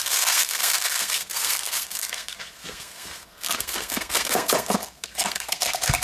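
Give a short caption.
Large kitchen knife cutting through a whole head of cabbage.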